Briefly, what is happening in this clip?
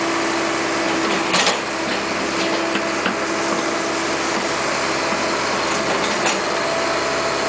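Cat 215 excavator's diesel engine and hydraulics working under load as the bucket digs out stumps, heard from the cab, with a hum that comes and goes and a few sharp knocks.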